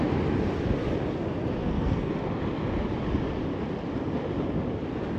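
Steady rush of ocean surf washing against a rocky shoreline, with wind buffeting the microphone.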